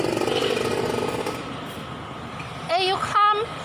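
An engine running steadily that fades away about halfway through, followed by two short spoken exclamations near the end.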